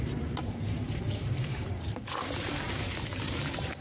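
Sand-cement chunk being dipped and worked by hand in a tub of water, with a few sharp clicks about half a second and about two seconds in, over a steady low rumble.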